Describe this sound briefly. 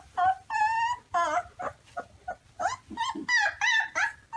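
A pup howling: a quick run of short, high yips and whimpers.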